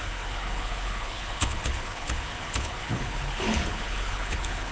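A few scattered computer keyboard key clicks, single strokes with pauses between them, over a steady low background hum.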